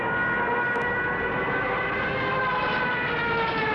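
A siren wailing on one sustained tone, its pitch rising slightly at first and then slowly falling.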